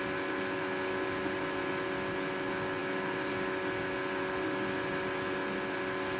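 Steady background hum of a running electrical appliance or motor, with a few fixed tones held evenly throughout and nothing else happening.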